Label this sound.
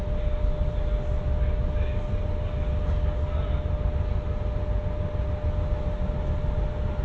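train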